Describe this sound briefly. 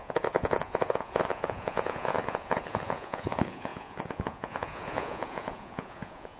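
Fireworks crackling.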